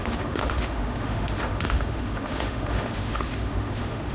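Wooden chopsticks stirring and tossing sauced Peyoung instant yakisoba noodles in the white cup tray: irregular clicks and taps of the sticks against the tray, a few louder ones about a second and two and a half seconds in.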